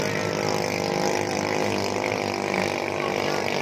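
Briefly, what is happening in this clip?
Engines of small racing speedboats running flat out in a race, a steady drone with more than one engine tone overlapping.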